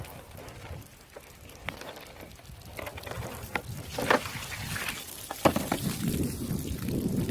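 Water pouring and splashing out of a tipped plastic gallon jug onto a plastic table, starting about two and a half seconds in, with a few sharp clicks and knocks from the handled jug.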